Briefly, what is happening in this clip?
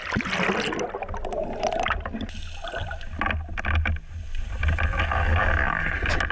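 Sound muffled through a GoPro's waterproof housing: wind and low rumble at the shoreline with knocks and scrapes from handling.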